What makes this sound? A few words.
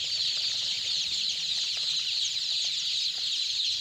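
chicks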